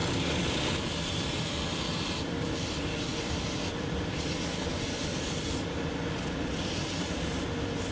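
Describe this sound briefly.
Cobbler's finishing machine running.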